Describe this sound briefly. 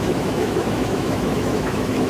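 Aquarium running water, a steady rushing and splashing with a faint low hum underneath.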